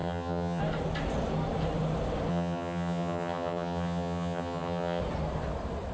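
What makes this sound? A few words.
monorail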